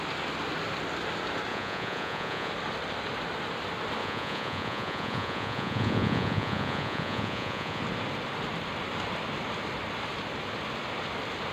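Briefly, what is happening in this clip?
Heavy rain falling steadily.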